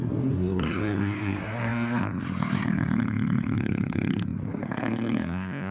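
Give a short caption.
Several classic motocross bikes racing past, their engines revving up and down through the gears, the pitch rising and falling again and again.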